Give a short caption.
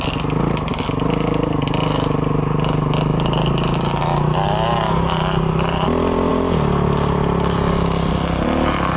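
Dirt bike engine running close up, its pitch rising and falling as the throttle is opened and backed off while riding.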